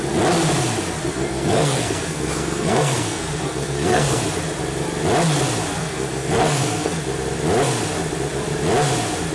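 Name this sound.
motorcycle engine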